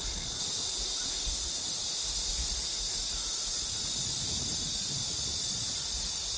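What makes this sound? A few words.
cicadas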